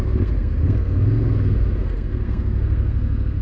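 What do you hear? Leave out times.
Adventure motorcycle's engine running at low revs.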